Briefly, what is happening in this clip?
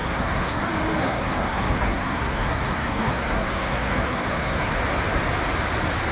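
Rushing water: a steady, even noise that does not change.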